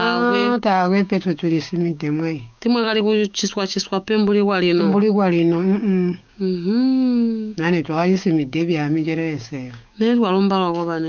Chinonge, Binga, Zimbabwe - Banene, what are the bush fruits you used to eat...
Eunice asks her grandmother about how the BaTonga used to survive in the bush after their forceful removal from the fruitful land of their ancestors at the Zambezi. Her grandmother lists some of the bush fruits they used to collect like Makuli or Mutili and describes how they used to prepare them for dishes...
a recording from the radio project "Women documenting women stories" with Zubo Trust.
Zubo Trust is a women’s organization in Binga Zimbabwe bringing women together for self-empowerment.